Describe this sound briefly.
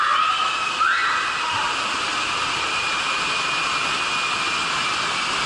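Water rushing down a waterslide tube under a riding inner tube, a steady loud hiss.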